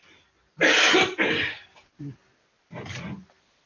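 A person coughing and clearing their throat: a loud double cough about a second in, a short one just after, and another cough near the end.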